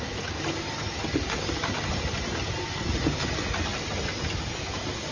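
Pneumatic automatic soft-close hinge assembly machine running: a steady mechanical hum with hiss and frequent light clicks.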